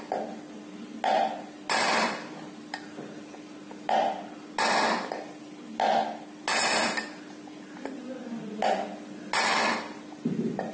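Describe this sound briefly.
Repeated hammer blows on a steel rod set through a ceiling fan motor's cover, tapping the bearing out.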